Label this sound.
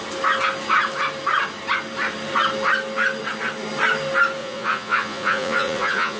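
dog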